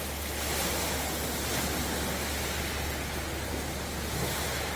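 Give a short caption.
Small waves washing onto a pebble and sand beach in a steady wash of surf, with a low wind rumble on the microphone.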